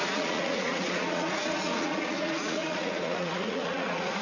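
Several motocross dirt-bike engines revving on the track, their pitch rising and falling as the riders accelerate and ease off.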